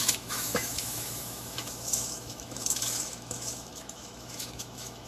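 Wet, soaked basmati rice sliding out of a steel bowl and splashing into a pot of boiling water. The splashing is strongest in the first half-second, then turns to softer scattered splashes as the last grains are pushed in.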